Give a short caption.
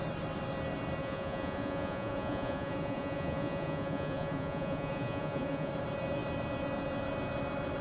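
Steady machinery hum of a ship's engine room, several steady tones held evenly, with no knocks or changes.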